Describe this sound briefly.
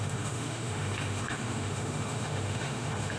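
Kubeiba (bulgur kibbeh) croquettes frying in a pot of hot oil: a soft, steady sizzle with a few faint crackles.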